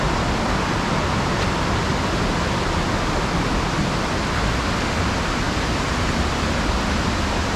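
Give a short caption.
Steady rushing of a waterfall: an even, loud noise of falling water.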